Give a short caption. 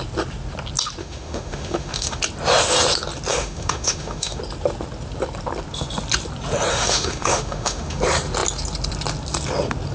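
Close-up wet chewing and biting of sauce-coated braised pork, with many short sticky clicks and a few longer, louder smacking bursts.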